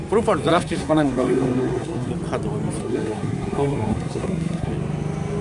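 A man's voice speaking in bursts over a steady low hum.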